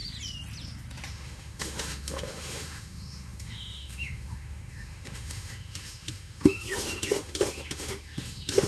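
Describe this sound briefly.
Hands squelching and scooping wet masala-marinated raw chicken pieces in an aluminium bowl and transferring them onto a banana leaf.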